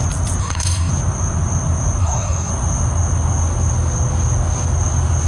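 Crickets chirring steadily in a night-time field over a constant low rumble, with one sharp click about half a second in. Near the end comes a short, falling low hum.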